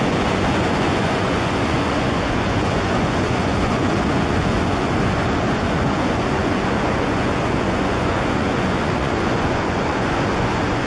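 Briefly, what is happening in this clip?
Steady rushing wind noise on the microphone. Under it.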